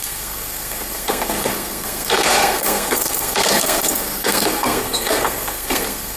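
A key working the lock of a metal safe door: a string of sharp metallic clicks and clunks, the two loudest about two and a half and three and a half seconds in, with keys jangling against the door.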